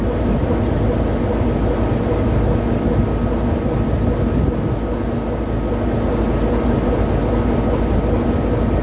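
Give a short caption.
Class 33 diesel locomotive's Sulzer eight-cylinder two-stroke engine idling steadily while standing.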